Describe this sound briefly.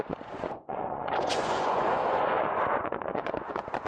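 Wind buffeting the camera microphone at the window of a moving car, a loud rush full of crackling pops over the car's road noise.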